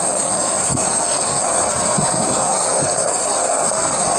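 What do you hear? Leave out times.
A steady high buzz of summer insects.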